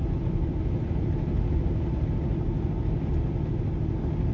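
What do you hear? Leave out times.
Steady road and engine noise heard from inside a moving car, with a constant low hum.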